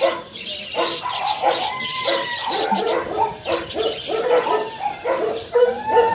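Several young puppies whining and yelping: a dense run of short, high-pitched cries, one after another.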